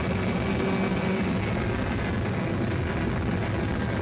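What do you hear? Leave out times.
O.S. 61SF two-stroke glow engine of a model airplane running at high speed in flight, picked up close by an onboard camera.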